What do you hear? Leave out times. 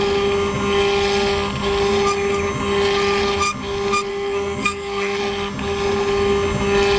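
CNC engraving machine spindle cutting a design into a metal plate with a pointed engraving bit.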